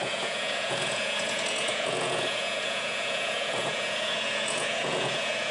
Sound effects > Objects / House appliances
A hand mixer recorded on a phone.